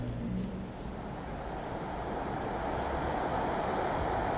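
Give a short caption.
Surf breaking on a sandy beach.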